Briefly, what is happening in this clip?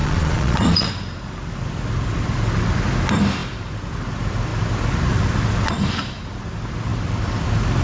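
Wooden-handled hammer striking a steel driver disc to tap a freezer-chilled bearing race into the bore of a final-drive gear as a press fit.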